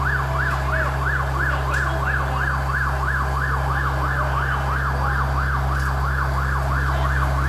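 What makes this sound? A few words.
siren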